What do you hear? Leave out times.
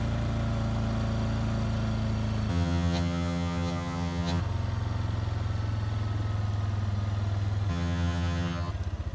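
Small farm vehicle's engine pulling away.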